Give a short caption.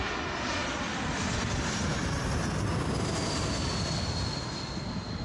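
Twin-engine jet airliner on landing approach with gear down, passing low overhead.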